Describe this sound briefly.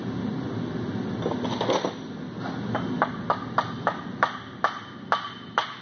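A steady fan-like hum.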